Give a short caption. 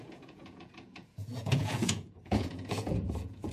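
Kitchen handling sounds: dishes, utensils and a wooden cutting board clattering and knocking in a string of separate bouts.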